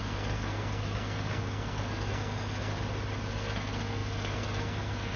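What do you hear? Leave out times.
Tractor engine running steadily under load with a strong low hum, driving a John Deere 327 small square baler, heard from the tractor seat.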